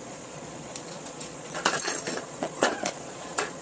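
Pink plastic spoon clicking and tapping against the bowls as salt is spooned onto a bowl of grated paneer mix: a handful of light, sharp taps in the second half, after a quiet start.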